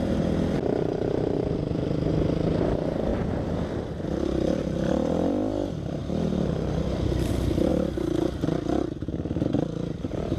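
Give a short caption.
Yamaha enduro motorcycle's engine heard from on board, riding off-road under load and revving up and down.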